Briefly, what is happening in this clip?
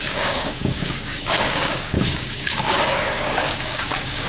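Hands squeezing and crumbling wet, grainy sand-cement in a tub of water: gritty squishing and crackling with water sloshing and dribbling, in an irregular run of small sharp crackles.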